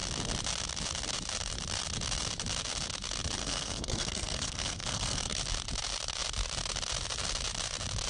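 Ground fireworks throwing showers of sparks: a steady, dense rumbling roar with fine crackling ticks all through it, heavy low-end buffeting on the microphone.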